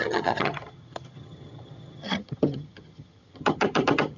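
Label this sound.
wood boards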